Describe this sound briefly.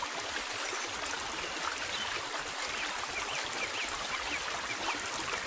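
Steady rushing of flowing stream water.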